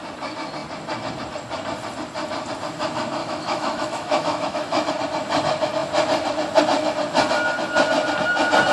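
Narrow gauge steam locomotive working hard uphill: rhythmic exhaust beats growing louder as it approaches. A thin steady high tone comes in near the end.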